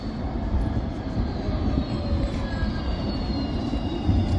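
Tram running in slowly with a low rumble and a high electric whine that falls steadily in pitch as it slows for the stop.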